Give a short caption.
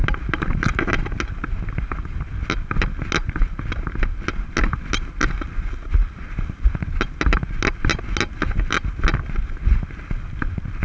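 Irregular clicks, rattles and scrapes from a GoPro riding on an Alaskan Malamute's back as the dog walks, over a low rumble of the camera jostling with her movement.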